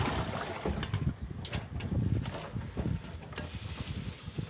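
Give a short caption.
Tap water running into a stainless steel bowl of cabbage leaves in a kitchen sink, with hands sloshing and rubbing the leaves.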